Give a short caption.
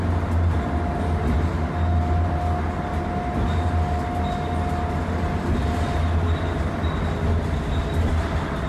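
Interior of a 2019 Nova Bus LFS city bus under way: steady engine and road rumble with a whine that slowly rises and falls with speed, a faint high steady tone, and occasional light rattles.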